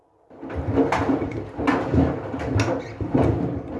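Front-loading washing machine drum starting to turn about half a second in, tumbling a wet load through shallow wash water with sloshing. Several sharp knocks come through it, from the cloth bag of clothespins striking the drum.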